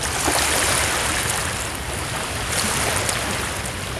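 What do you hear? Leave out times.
Small sea waves washing in over a rocky shore.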